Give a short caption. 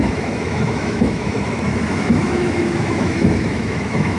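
Renfe Alvia passenger train running past close along a station platform.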